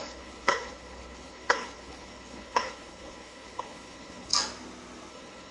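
Six sharp plastic clicks of toggle switches being flicked on a Radiolink AT9 radio transmitter, roughly a second apart; the fourth is fainter.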